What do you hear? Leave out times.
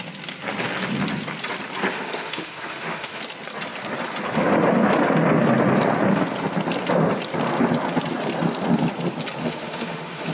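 Thunder rumbling over steady heavy rain.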